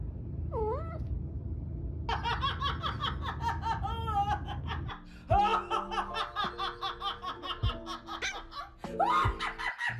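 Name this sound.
laughter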